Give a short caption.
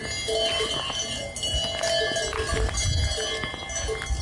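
Cowbells on grazing cattle ringing irregularly throughout, several bells at different pitches overlapping, with a few low rumbles now and then.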